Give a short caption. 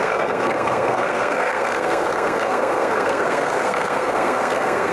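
Skateboard wheels rolling on asphalt, a steady loud noise.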